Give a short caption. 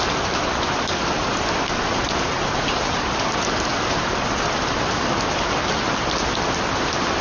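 Steady pouring rain, with scattered sharp ticks of individual drops landing close by.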